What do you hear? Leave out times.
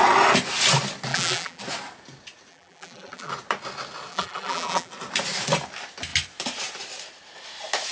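Utility knife slicing through packing tape on a cardboard box, with scraping, sharp clicks and cardboard rustling as the box is cut and opened.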